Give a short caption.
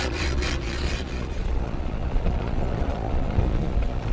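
Inside a Jeep driving on a snowy dirt road.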